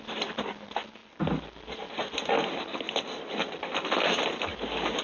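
Packing tape on a cardboard shipping box being picked at by fingers and then worked with scissors: irregular scratches, scrapes and crinkles, with a few louder scrapes through the middle.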